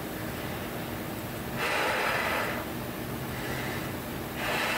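A woman breathing hard, paced to Pilates leg lifts: a loud breath about one and a half seconds in and a fainter one near the end.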